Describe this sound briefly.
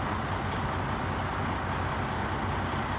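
Heavy diesel truck engine idling steadily.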